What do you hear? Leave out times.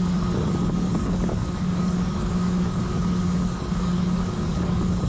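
Twin electric motors and propellers of a My Twin Dream FPV plane running steadily in flight: a strong hum that pulses regularly, with a thin high whine above it.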